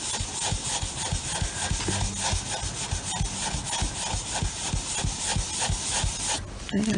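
Foam blending brush rubbed in repeated circular strokes over card stock, inking around a paper mask: a soft, steady scratchy rubbing that stops about six seconds in.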